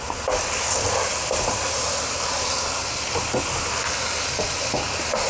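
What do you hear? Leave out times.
Chunks of lamb and beef sizzling in hot oil with sautéed onions in a pot while a wooden spoon stirs them.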